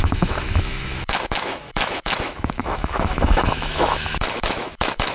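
Red-dot pistol fired in quick double-taps: eight shots in four pairs, two pairs close together about a second in, a pause, then two more pairs near the end. Footsteps on gravel fill the gaps as the shooter moves between targets.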